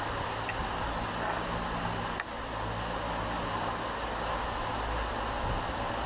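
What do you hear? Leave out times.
Vertical milling machine running with a steady drone, during countersinking of a bolt-hole pattern in a steel bearing plate.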